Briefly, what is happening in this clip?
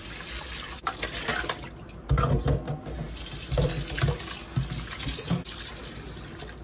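Faucet running into a stainless steel sink while peeled shrimp are swished by hand in a bowl of water.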